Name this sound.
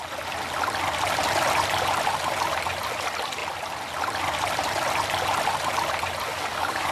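running water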